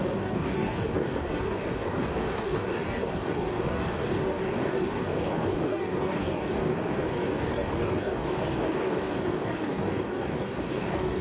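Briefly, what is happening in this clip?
CSX freight train rolling steadily past a grade crossing, its covered hoppers, tank cars and autoracks giving a continuous loud rumble of steel wheels on the rails.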